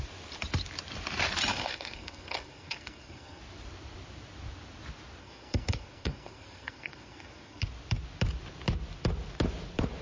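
Hammer driving a roofing nail through a pipe flashing into asphalt shingles: a few light taps to start the nail about five and a half seconds in, then a run of about seven sharp blows near the end, roughly three a second.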